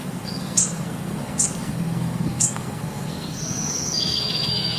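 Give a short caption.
Birds chirping.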